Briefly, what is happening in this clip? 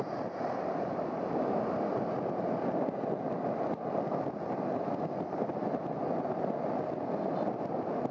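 Honda CBR250R motorcycle on the move: a steady rush of engine, road and wind noise, with no clear changes in speed.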